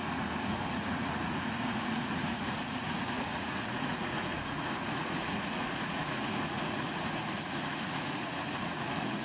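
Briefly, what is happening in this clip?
Corn harvester running with its engine and machinery at work, giving a loud, steady, unbroken mechanical noise.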